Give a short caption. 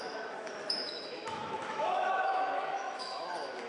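A basketball bouncing and players moving on a hardwood gym floor, with voices calling out across the echoing gym.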